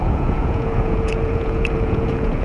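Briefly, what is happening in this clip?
Wind rushing over the microphone of an open vehicle moving at highway speed, with a faint steady hum that comes and goes.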